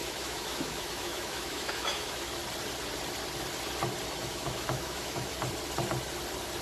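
Steady sizzling hiss of sliced chicken, shrimp and vegetables stir-frying in a pan over high heat, with a few light scrapes of a wooden spoon stirring them.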